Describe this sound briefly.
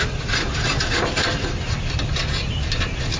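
A screwdriver working the screws of a 1986 Ford F-150's headlight trim ring loose: irregular small clicks, scrapes and rubs of metal on metal, with a few sharper clicks scattered through.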